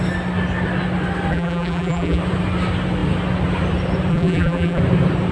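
Steady outdoor rumble with a constant low hum underneath, unchanging throughout.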